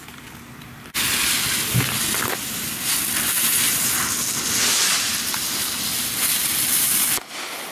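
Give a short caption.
Ground novelty fireworks burning one after another, among them a TNT 'Cock Crowing At Dawn' rooster and a Dominator 'Chicken Laying Egg': each sprays sparks with a loud hiss.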